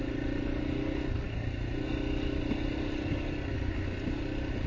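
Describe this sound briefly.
Yamaha XT250's single-cylinder four-stroke engine running steadily under way on a dirt road, with only small rises and falls in engine speed.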